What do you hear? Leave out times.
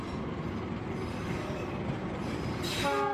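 Passenger train coaches running past at speed, a continuous loud rumble and rush of wheels on the rails.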